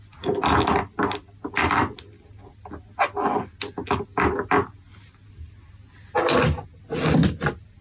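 Small glass nail polish bottles knocking and clattering as they are picked up and set down on a wooden floor and in a plastic basket, in irregular bursts of a few knocks each.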